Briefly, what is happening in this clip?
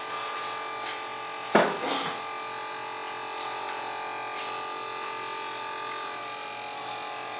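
Small electric fuel pump running steadily as it fills an RC jet's fuel tanks.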